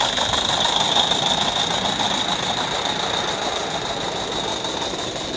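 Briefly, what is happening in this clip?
Aster Gauge 1 live steam locomotive running with a short log train.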